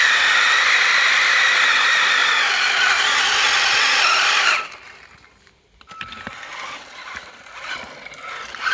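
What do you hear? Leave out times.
Electric drive motor and gears of a home-built RC model truck whining as it drives, the pitch rising as it speeds up and falling as it slows, several times.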